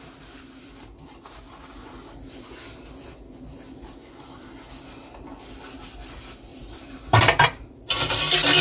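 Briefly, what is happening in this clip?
Dishes being washed by hand in a stainless steel sink: ceramic bowls, stainless steel pots and cutlery clatter and clink against each other, in four short bursts with quieter stretches between.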